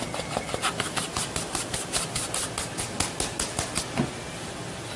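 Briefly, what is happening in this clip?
Metal mesh flour sieve being tapped to sift cake flour.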